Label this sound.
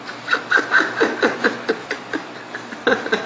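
laughter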